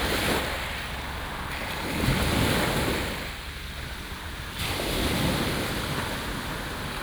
Sound of the waves, at the beach, traffic sound
Pingtung County, Taiwan, 24 April 2018